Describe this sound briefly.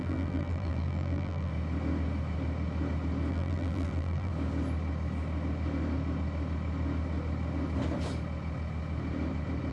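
Cummins ISC diesel engine of a 1999 Nova Bus RTS transit bus, heard from on board, running steadily under way.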